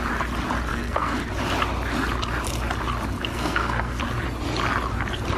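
Pigs grunting up close as they nose at celery held out by hand.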